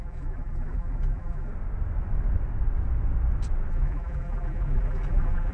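Jet airliner engines rumbling low and steady, growing a little louder near the end.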